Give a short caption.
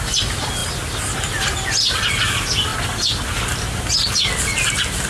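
Small birds chirping in short, repeated calls over a low steady background hum, and a few sharp snaps as pumpkin vine stems are broken and peeled by hand.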